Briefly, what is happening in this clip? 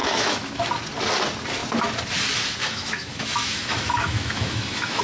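Wet fiberglass splint material being handled and pressed into a towel to blot out the excess water: soft squishing and rustling, with a few short, louder rustles.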